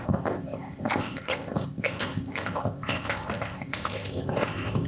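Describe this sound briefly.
Close-miked wet chewing and slurping of saucy instant noodles.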